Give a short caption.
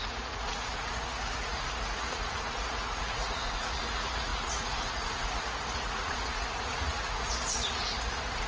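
Steady rain with a low rumble underneath.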